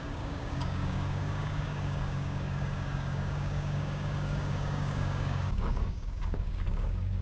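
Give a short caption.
Toyota off-road SUV driving slowly on a dirt trail: steady engine sound with tyre and body noise.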